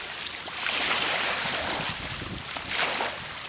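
Rushing noise that swells and fades in waves, with scattered light clicks.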